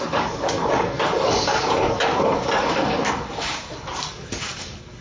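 Quick run of metal clicks, knocks and rattles from a telescopic bleacher's floor anchor being set down by hand, busiest in the first half and quieter near the end.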